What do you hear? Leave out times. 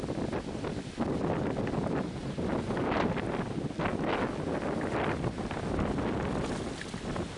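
Gusty tropical-storm wind buffeting the camera microphone, a rumbling noise that rises and falls with the gusts.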